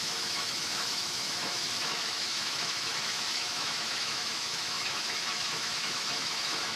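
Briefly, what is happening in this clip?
Multipurpose hammer-mill crusher, driven by an 8 hp diesel engine, running under load as dry crop waste fed into its hopper is ground to powder: a loud, steady mechanical whir with a strong hiss of air and powder blowing from the outlet.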